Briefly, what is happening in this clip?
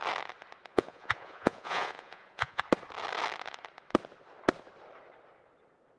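Professional fireworks display.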